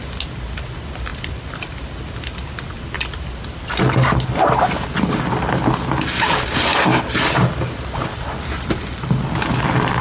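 Bath slime being squeezed and kneaded by hand in soapy lather, with faint crackling of bubbles at first, then irregular wet squelches from about three and a half seconds in.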